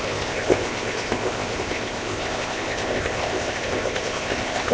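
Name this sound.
stream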